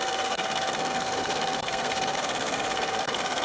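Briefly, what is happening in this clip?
Film projector running: a steady mechanical whirr and fast clatter under a constant high hum, the sound of an old silent home movie being played back.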